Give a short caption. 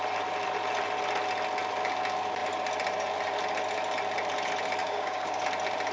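Drill press spinning a small wooden plane knob with a steady motor hum.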